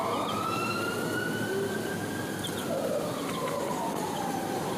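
Emergency-vehicle siren wailing faintly, its pitch rising slowly for about two seconds and then falling away again, with a few faint ticks and short high chirps over it.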